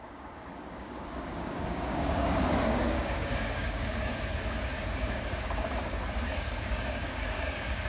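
LNER InterCity 225 electric train (Class 91 locomotive with Mark 4 coaches) passing along the platform, its wheels rumbling on the rails. The sound builds as it approaches, is loudest about two and a half seconds in, stays loud while the coaches go by, and fades near the end as the train draws away.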